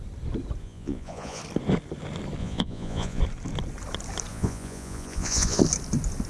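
Wind buffeting the microphone on a bass boat, with irregular clicks and knocks of rod, reel and boat handling while an angler fights a hooked bass. A brief hissing rush comes about five and a half seconds in.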